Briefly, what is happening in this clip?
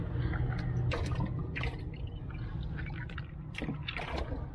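Wooden paddle splashing and sloshing water beside a wooden canoe, in a handful of irregular strokes.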